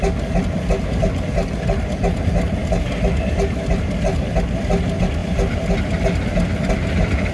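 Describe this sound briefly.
Steam engines running with a steady, rhythmic exhaust chuff: a 10 hp Marshall and Sons portable steam engine and a small vertical steam engine.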